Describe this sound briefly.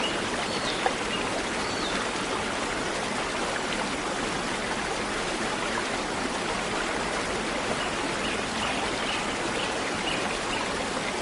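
A steady rush of flowing water, like a stream.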